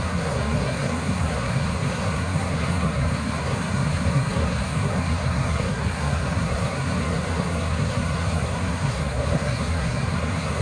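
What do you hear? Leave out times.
Steady, loud jet-engine rumble that does not let up.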